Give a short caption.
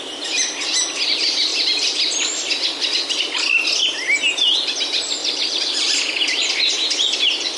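Small birds chirping and twittering, many quick high notes sweeping up and down and overlapping in a busy chorus.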